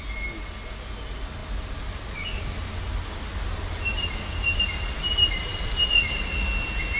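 Outdoor ambience: small birds singing in thin whistled notes, most steadily from about halfway through, over a low, steady rumble.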